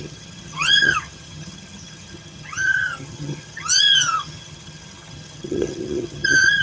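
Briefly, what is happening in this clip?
Newborn kittens mewing.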